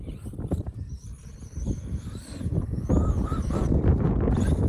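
Wind buffeting the microphone, with the high whine of a brushless electric RC car motor gliding up and down with the throttle.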